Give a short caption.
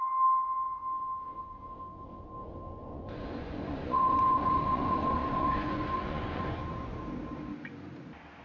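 Kitchen tap running into a stainless steel sink while dishes and cutlery are washed, with scattered clinks of crockery and metal.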